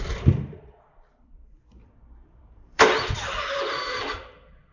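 Gas engine of a Landa MHC portable hot water pressure washer turning over in two short attempts, each about a second and a half and each cut off, without settling into a run: back pressure trapped in the pump and line locks the engine up on starting.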